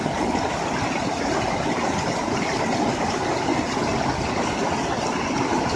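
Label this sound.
stream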